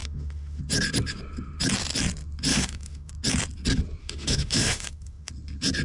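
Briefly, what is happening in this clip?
Ferrocerium flint rod scraped hard with a striker, about a dozen rasping strokes at an uneven pace, throwing sparks to light fire starter bricks.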